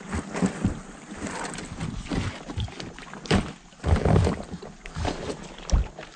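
Fighting a hooked bass from a boat: irregular knocks and splashy water noise as the fish thrashes near the surface and the angler reels it in, with one sharp knock a little under three and a half seconds in.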